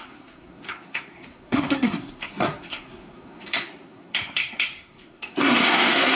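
A few scattered clicks and knocks, then about five and a half seconds in a blender starts suddenly and runs steadily, blending a smoothie.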